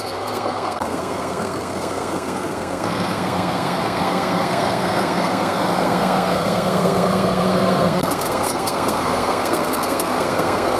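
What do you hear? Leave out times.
1976 John Deere 450-C crawler bulldozer's engine running steadily under load as the dozer pushes dirt with its blade, its note rising and falling several times as the throttle and load change.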